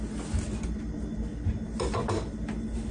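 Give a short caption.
High-carbon steel butcher knife cutting raw chicken on a cutting board: a few soft knocks.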